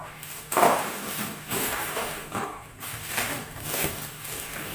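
Unboxing handling noise: a foam packing insert is pulled out of a cardboard box, then the plastic wrapping around the speaker rustles and crinkles under the hands. There is a louder knock about a second in.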